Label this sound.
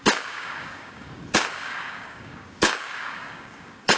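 pistol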